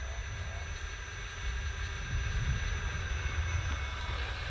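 Heavy wind rumble on the microphone over the running hum of a 3D-printed two-wheeled gyro-stabilized RC car, its brushless motor with belt drive and spinning gyroscope, growing a little louder about halfway in as the car comes closer.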